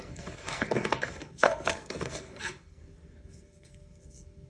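Light clicks, taps and rustling of pens and a wooden pencil being handled and lifted out of a cardboard box, bunched in the first three seconds.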